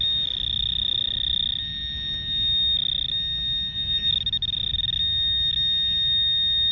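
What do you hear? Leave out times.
Garrett Pro-Pointer pinpointer sounding a continuous high-pitched alarm tone as it is held on a metal target in the dug soil.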